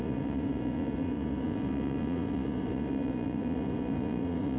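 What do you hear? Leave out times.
Airbus A320 jet engines and airflow heard from inside the cabin during the climb after takeoff: a steady drone with a strong low hum and several steady whining tones above it.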